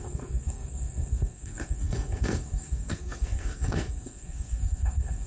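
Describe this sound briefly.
Packing tape on a cardboard shipping box being slit with a small blade: small scratches, taps and clicks.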